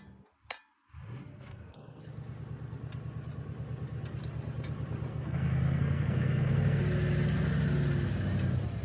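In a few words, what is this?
engine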